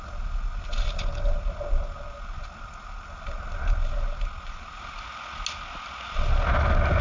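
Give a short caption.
Wind buffeting the microphone in long gusts, a low rumble that swells and drops several times, with a few sharp snaps between the gusts.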